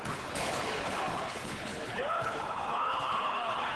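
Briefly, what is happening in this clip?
A basketball being dribbled on the hard floor of a large gym during a game, with players' and spectators' voices throughout.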